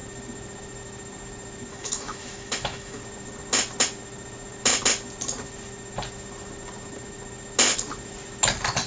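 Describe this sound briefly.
Typing on a computer keyboard.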